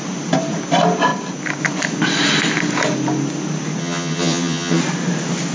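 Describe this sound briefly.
Scattered light metallic clicks and clinks of a dial indicator and its base being handled and positioned on a plate on the engine's cylinder head.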